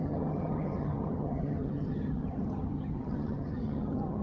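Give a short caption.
Steady outdoor background noise with a low rumble.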